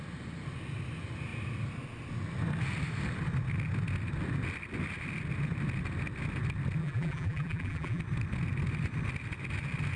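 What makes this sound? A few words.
wind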